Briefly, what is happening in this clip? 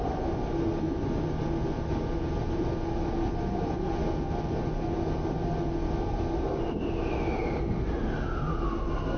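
Tokyu 9000 series electric train with an early Hitachi GTO-VVVF inverter, heard from inside the car: steady rumble of wheels on rail with motor hum.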